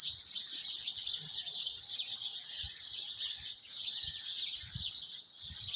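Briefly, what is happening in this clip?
Birds chirping in a dense, steady chorus.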